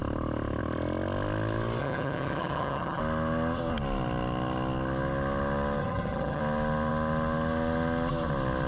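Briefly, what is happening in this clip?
Small four-stroke pit bike engine accelerating through the gears.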